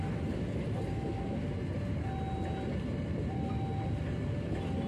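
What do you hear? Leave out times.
Empty flat freight wagons rolling past on the rails with a steady clatter of wheels over the track.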